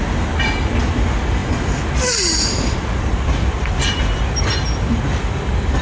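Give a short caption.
Indian Railways passenger train running past with a steady low rumble of coaches on the track.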